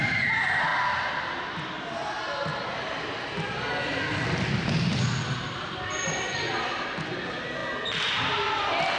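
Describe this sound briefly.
A small ball bouncing repeatedly off a hard sports-hall floor and being caught, while people talk in the background.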